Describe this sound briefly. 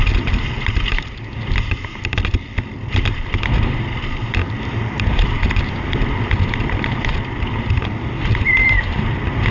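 Downhill mountain bike at speed, heard from an onboard camera: wind rumbling on the microphone over tyres on dirt and a constant clattering rattle from the bike over bumps.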